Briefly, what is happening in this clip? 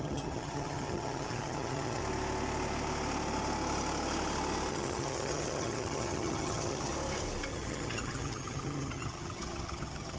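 Farm tractor's diesel engine running steadily while it pulls a furrowing implement through an orchard.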